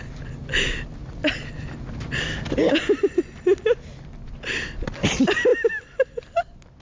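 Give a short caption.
People laughing in short breathy bursts, with wheezy gasps and indistinct vocal sounds.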